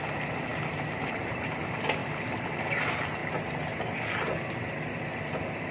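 Curry gravy boiling in a heavy pan over a gas burner, a steady hiss and bubble, with a few light scrapes of a metal spatula against the pan as it is stirred.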